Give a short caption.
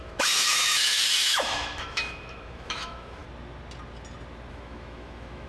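Pneumatic air ratchet spinning in several short bursts.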